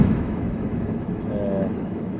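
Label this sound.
knock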